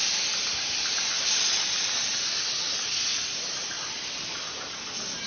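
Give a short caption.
Compressed-air paint spray gun hissing steadily as it sprays a scooter side panel.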